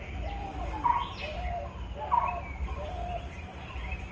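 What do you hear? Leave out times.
Birds calling: short, clear notes repeat at irregular intervals.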